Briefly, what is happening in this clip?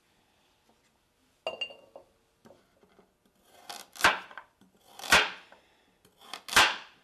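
A chef's knife cutting through a raw carrot and knocking down on a wooden cutting board.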